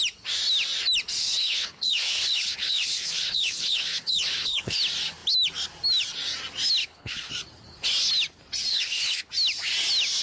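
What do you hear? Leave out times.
Garangan (mongoose) lure call.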